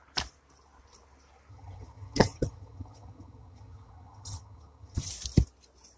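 Split birch firewood being picked up and set down, the pieces knocking against each other in a few sharp wooden knocks. The loudest comes about two seconds in, with a short cluster of knocks and rustling near the end.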